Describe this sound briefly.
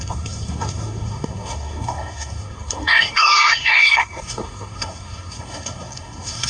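Backyard hens clucking and calling among themselves.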